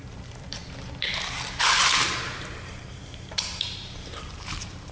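A man drinking from a paper fountain-drink cup: quiet mouth and swallowing sounds, a short rush of breathy noise about two seconds in, and a few small clicks.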